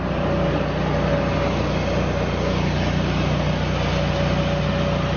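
Electric blower fan keeping an inflatable bounce house inflated, running steadily: a constant loud drone with one unchanging tone in it.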